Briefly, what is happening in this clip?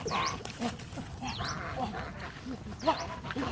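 Domestic geese calling.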